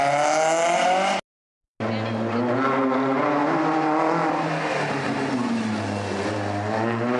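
Citroën C2 rally car's engine accelerating past with a rising note, cut off by a brief silence about a second in. A second rally car's engine then comes in, revving up, easing off past the middle, and revving up again as the car passes near the end.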